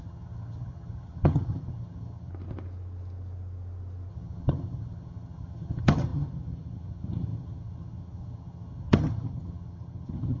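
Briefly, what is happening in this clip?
Fireworks.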